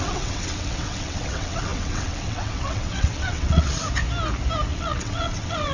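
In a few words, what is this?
puppy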